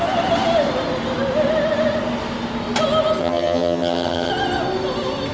Soundscape in the courtyard in front of the museum.
Vienna, Austria, 18 October, ~15:00